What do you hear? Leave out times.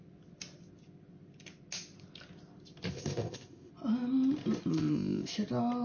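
Light, scattered clicks and taps of small objects handled on a desk, over a low steady room hum.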